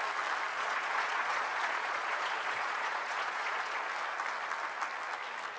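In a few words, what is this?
applause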